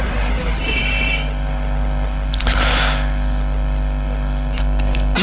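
Screwdriver and hand work on a washing machine motor's metal housing: a short scrape and a few sharp metal clicks over a steady low hum. Near the end comes the loudest sound, a short squeal falling quickly in pitch.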